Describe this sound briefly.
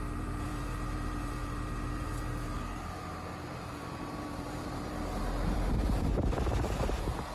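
2023 Carrier Sentry 15 two-ton heat pump outdoor unit running in heat mode: a steady hum from the compressor and condenser fan.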